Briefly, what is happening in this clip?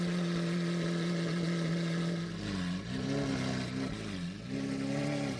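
Lamborghini Aventador S's V12 through a straight-piped Capristo exhaust.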